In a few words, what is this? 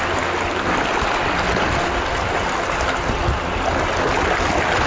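sea waves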